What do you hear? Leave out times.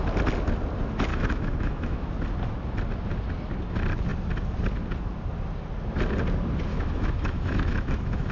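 Ride noise from a camera mounted on a moving bicycle: a steady low rumble of wind on the microphone, with frequent clicks and creaks from the bike and mount jolting over the road.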